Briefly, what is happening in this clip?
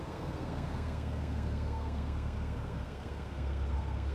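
Isuzu Erga CNG city bus pulling away and driving off.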